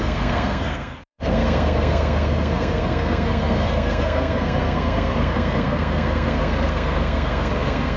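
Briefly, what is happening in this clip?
Heavy diesel earth-moving machinery running steadily under work.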